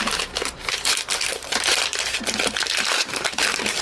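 The foil wrapper of a Topps Gypsy Queen baseball card pack crinkling and tearing as it is ripped open by hand, a dense run of sharp crackles.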